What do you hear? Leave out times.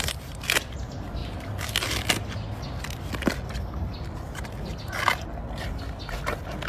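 Giant panda cub chewing and snapping fresh bamboo.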